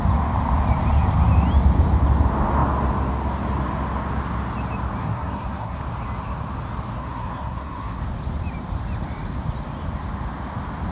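Distant thunder, a low rumble that swells in the first few seconds and then slowly dies away.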